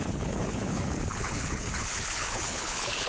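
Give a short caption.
Wind buffeting the microphone over small sea waves washing on a pebble shore.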